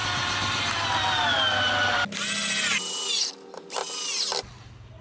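Cordless drill-driver driving wood screws into wooden decking boards. A long run with the motor pitch sagging as the screw bites in is followed by several short bursts, and it stops about four and a half seconds in.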